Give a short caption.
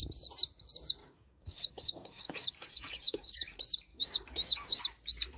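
Domestic pigeon squabs in the nest peeping.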